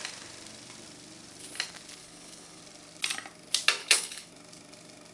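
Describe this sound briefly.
Homemade cotton candy rig: a stripped electric fan motor hums steadily while a metal can lid spins on its shaft, and sugar syrup poured on from a metal cup is flung off against cardboard walls.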